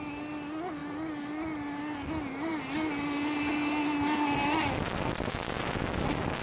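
Radio-controlled racing boat's motor running at speed, a steady high whine that wavers slightly in pitch and grows louder as the boat approaches. About five seconds in it becomes a loud, rough rushing noise as the boat passes close.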